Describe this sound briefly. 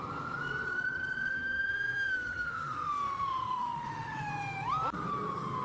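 Ambulance siren wailing.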